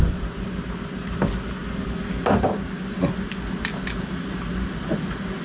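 Handling of a syringe and a plastic medicine bottle: a dull thump at the start, then a sharp knock about two seconds in as the bottle is set down on a wooden table, followed by a few light ticks as the syringe is handled upright, with a steady low hum underneath.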